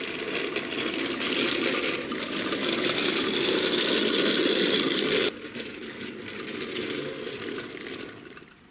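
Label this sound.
toy truck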